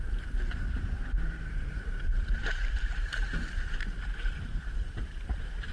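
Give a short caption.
Wind rumbling on the microphone over open water, with a steady high hum underneath and a few sharp knocks.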